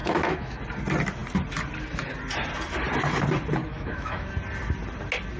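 Several short clicks and knocks of a circuit board and hand tools being handled on a workbench.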